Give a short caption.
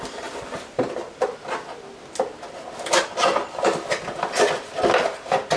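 Unpacking and handling noise from a large boxed party speaker: irregular knocks, bumps and brief rustling scuffs as packaging and the speaker are moved about.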